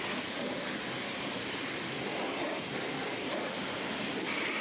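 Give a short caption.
Pressure washer spraying water onto a brake rotor and into the wheel well.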